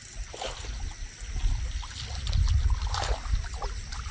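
Water splashing a few times, strongest about half a second in and again just after three seconds, over a low rumble and a steady high drone of crickets.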